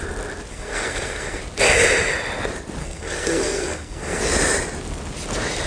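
A man breathing out in several noisy puffs, the sharpest about one and a half seconds in, while handling a hooked fish.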